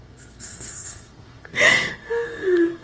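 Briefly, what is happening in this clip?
Breathy vocal sounds from a drowsy, just-woken person.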